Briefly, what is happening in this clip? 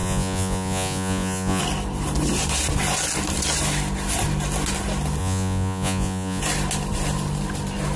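A cardboard parcel box and its packing being handled and rummaged.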